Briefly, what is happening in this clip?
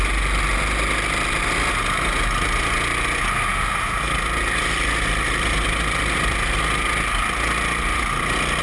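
Go-kart engine running hard, heard from onboard the kart.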